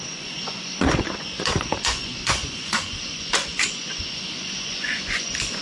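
Steady high trilling of a rainforest insect chorus, with a string of sharp knocks and taps between about one and four seconds in, the first the loudest.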